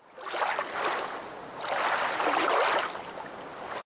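Sea surf washing on a beach: a rushing hiss of waves that swells twice and eases off.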